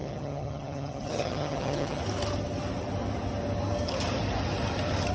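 Saree screen-printing machine running, a steady mechanical hum with a constant higher-pitched tone over it and a few faint clicks, as it carries the cloth forward under the printing screens.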